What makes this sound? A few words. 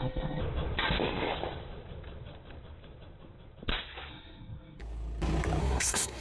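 car tyre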